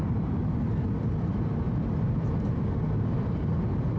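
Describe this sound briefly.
Steady cabin roar of a Boeing 737-800 on approach with flaps extended, heard from a window seat: deep, even engine and airflow noise with a faint steady hum.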